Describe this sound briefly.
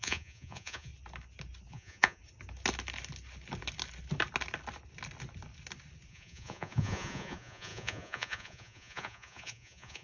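Hands crushing a dyed gym chalk block: sharp cracks and crunches as the block snaps, with soft crumbling and gritty rustling of the powder between.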